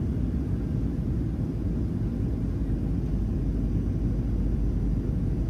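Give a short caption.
Steady low rumble inside the cabin of a Boeing 737-700, the noise of its engines and the airframe carrying through.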